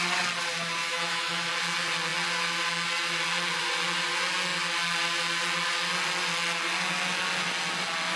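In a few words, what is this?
drone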